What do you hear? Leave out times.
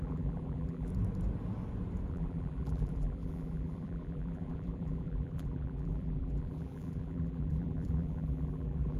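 Steady low rumble of a car driving along a city street: tyre and engine noise at a cruising pace, easing off slightly in places.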